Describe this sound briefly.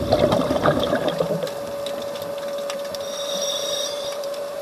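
Scuba diver breathing through a regulator underwater: a short hiss on the inhale.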